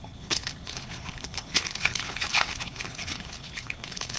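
Empty trading-card pack wrappers crinkling and rustling as they are gathered up, with scattered light taps, busiest around the middle.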